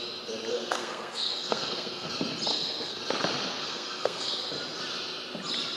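A few footsteps and knocks on a gymnasium floor, over low, indistinct murmuring of people in a large hall.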